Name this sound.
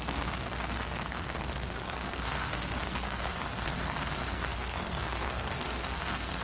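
rain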